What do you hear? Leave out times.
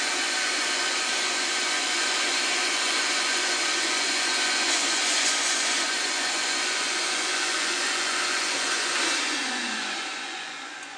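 Shop vac running with a steady whine as its nozzle sucks debris off a boiler's stainless steel mesh burner.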